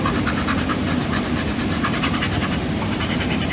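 Paper blending stump rubbed quickly back and forth over graphite pencil marks on sketchbook paper to smudge and blend the shading: a faint, rapid, rhythmic scratching, several strokes a second.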